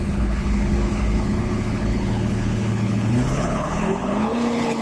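Lifted pickup truck's engine running steadily, then revving up as the truck pulls away, its pitch rising over the last two seconds.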